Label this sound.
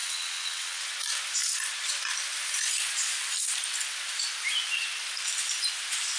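babbler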